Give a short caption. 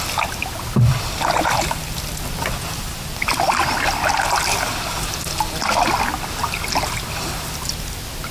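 A canoe being paddled.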